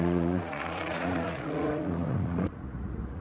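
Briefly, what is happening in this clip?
A first-generation Škoda Fabia rally car's engine revving hard, its pitch repeatedly climbing and dropping through gear changes and throttle lifts, with tyres skidding as the car slides through corners. The sound cuts abruptly between several separate passes.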